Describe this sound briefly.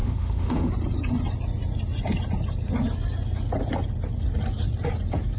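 A row of goat kids suckling from bottles in a wooden feeding rack: scattered clicks and knocks of the bottles and jostling, with a few short bleats, over a steady low rumble.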